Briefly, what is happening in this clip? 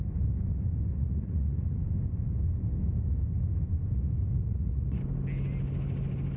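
Cabin noise of a light training helicopter in flight: a loud, steady engine and rotor rumble.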